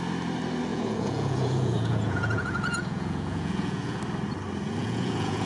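First-generation Suzuki Vitara off-roader's engine revving as it drives through grass, the pitch rising and falling twice. A brief fast rattle comes about halfway through.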